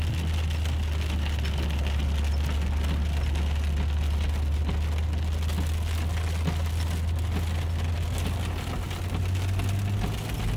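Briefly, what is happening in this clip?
Heard from inside a Volvo V40 driving through a heavy rainstorm: rain falling on the car over the steady low drone of the engine and tyres.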